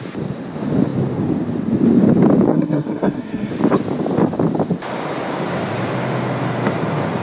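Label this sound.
wind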